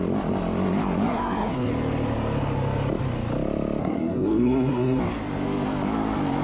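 2024 Yamaha WR450F's single-cylinder four-stroke engine on the move, its pitch rising and falling with the throttle. It climbs clearly about three and a half seconds in, then wavers and drops back.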